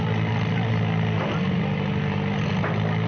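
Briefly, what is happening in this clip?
Several modified front-wheel-drive cars' engines run together at low revs, with a few sharp bangs.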